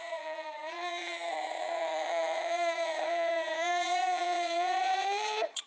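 Six-month-old baby's long, frustrated groan: one steady held vocal tone that wavers only slightly in pitch and cuts off near the end.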